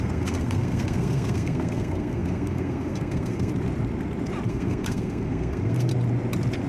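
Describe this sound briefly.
Car engine and road noise heard from inside the cabin while driving on snow.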